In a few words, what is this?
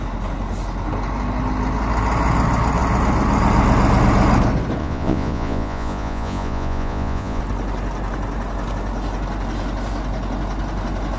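engine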